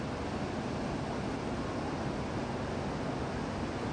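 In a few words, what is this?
ocean surf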